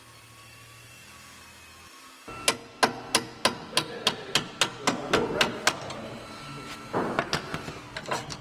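A low steady hum, then a quick series of about a dozen hammer blows, roughly three a second, followed by a few rougher knocks and clatter near the end.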